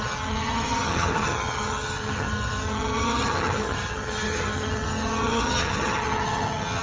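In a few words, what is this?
RC helicopter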